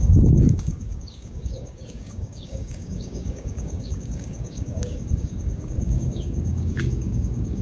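Crickets chirping in a steady, rapid pulse, with small birds chirping faintly now and then. A loud low thud about half a second in.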